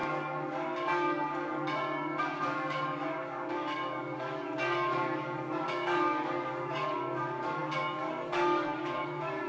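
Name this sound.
church bell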